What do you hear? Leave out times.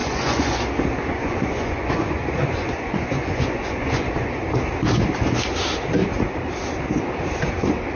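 Gloved hand working an LED drain-plug light with a rubber grommet down into a drain hole in the floor pan.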